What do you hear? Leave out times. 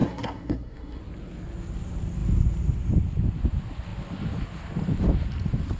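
Handling noise: irregular knocks, clunks and rustling as salvaged items are moved around and set into the back of a van.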